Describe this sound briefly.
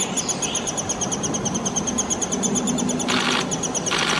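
Eurasian three-toed woodpecker nestlings begging in the nest cavity: a high, fast-pulsing chatter that carries on through most of the stretch.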